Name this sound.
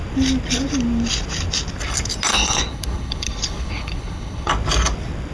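hammer, drill press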